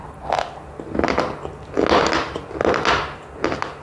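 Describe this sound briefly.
Close-miked crunching and chewing of a dry, roasted slate-clay piece in the mouth.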